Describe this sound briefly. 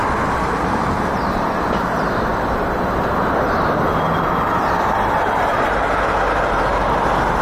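City street traffic ambience.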